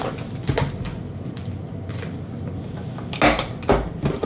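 Foil trading-card packs rustling as they are handled and pulled from a hobby box, then three short knocks in quick succession near the end, the first the loudest, as packs are set down on the table mat.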